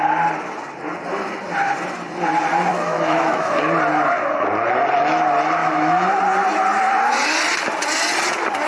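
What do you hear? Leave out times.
A rear-wheel-drive car's engine revving up and down hard while its rear tyres skid through drift turns.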